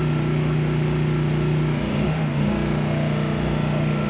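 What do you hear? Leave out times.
Homemade 25-ton log splitter's motor and hydraulic pump running steadily.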